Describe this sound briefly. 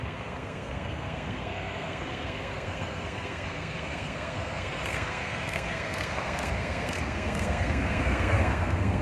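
Boeing 737-800 jet landing, its CFM56 turbofan engines heard as a steady rush with a faint falling whine.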